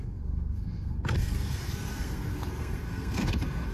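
A car's driver-side power window running down, starting suddenly about a second in, with the car's engine idling steadily underneath.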